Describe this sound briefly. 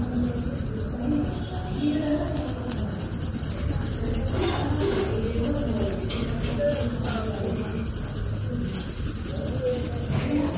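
Red colored pencil shading on drawing paper, its tip scratching across the sheet in repeated strokes.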